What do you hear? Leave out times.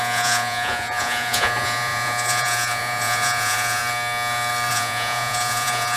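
Corded electric hair trimmer running with a steady buzz while it edges the mustache and beard line.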